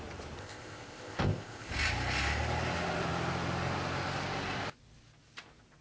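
A car door slams shut about a second in. The car's engine then starts and runs steadily, cutting off suddenly about four and a half seconds in.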